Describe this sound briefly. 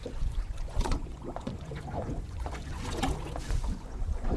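Low rumble of wind on the microphone aboard a small boat, with light clicks and rustling from fishing line and tackle being handled.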